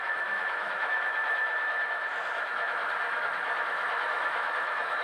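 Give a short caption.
Model train running on the layout: a steady whirring hiss with a constant high-pitched whine, and a few faint clicks.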